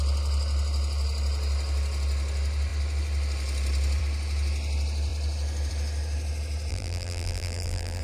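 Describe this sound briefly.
A vehicle engine idling steadily, heard from inside the vehicle as a strong low hum with vibration.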